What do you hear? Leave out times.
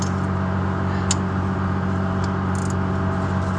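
Steady machine hum under intermittent metallic clinks and taps of hand tools on steel, as the damper's inertia ring is worked loose.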